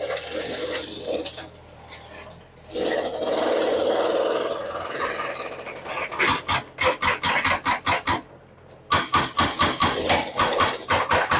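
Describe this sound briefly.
Excavator-mounted hydraulic breaker hammering concrete in rapid, loud, evenly spaced strikes.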